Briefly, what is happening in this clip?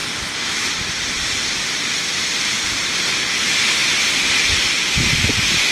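Enola Gaye EG18X smoke grenade burning with a steady hiss as the red smoke pours out, with gusts of wind rumbling on the microphone.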